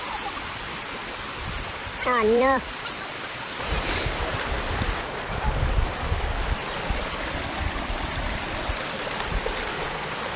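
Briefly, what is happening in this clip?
Shallow, rocky river rushing steadily over stones.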